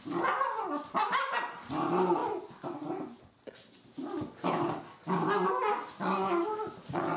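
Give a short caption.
Two cocker spaniel puppies play-fighting, growling and barking in short repeated bursts.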